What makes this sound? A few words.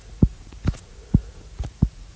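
stylus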